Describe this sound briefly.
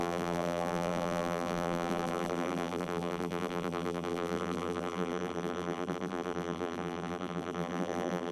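A machine running fast, its pitch rising and falling as it speeds up and slows.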